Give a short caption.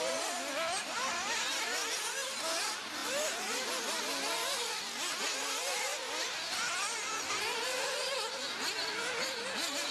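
Several 1/8-scale nitro off-road buggies' small two-stroke glow-fuel engines buzzing at high revs over one another, pitch constantly rising and falling as the buggies accelerate and back off.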